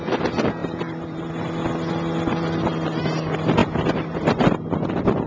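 Polaris snowmobile engine running at a steady pitch while towing sleds, with wind buffeting the microphone in gusts.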